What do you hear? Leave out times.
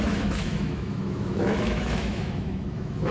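Supercharged two-valve 4.6 V8 of a Saleen Mustang, breathing through long-tube headers, an X-pipe and Pypes M80 mufflers, pulling under way as heard from inside the cabin.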